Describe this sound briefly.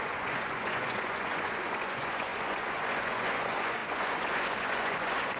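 Audience applauding.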